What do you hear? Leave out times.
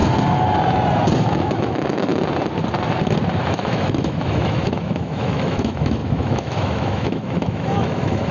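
Fireworks display.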